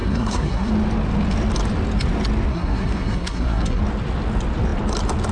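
Steady rush of wind and road noise from a moving bicycle, with a low steady hum and a few sharp clicks or rattles here and there.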